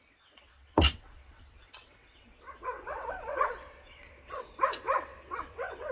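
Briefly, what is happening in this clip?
A dog yipping and barking in short high-pitched bursts.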